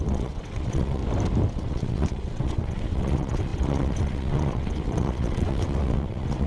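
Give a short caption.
Wind buffeting the microphone of a chest-mounted GoPro while a mountain bike rides a dirt and gravel track, with tyre rumble and scattered rattles and knocks from the bike.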